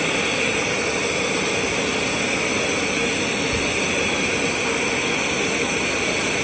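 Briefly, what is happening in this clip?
Bench lampworking torch fed by oxygen and gas cylinders, burning with a steady hiss while glass is worked in its flame.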